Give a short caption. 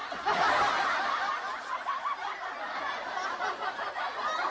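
Continuous laughter.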